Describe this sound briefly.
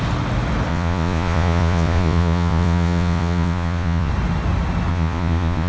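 Road traffic at an intersection: engines running and vehicles passing.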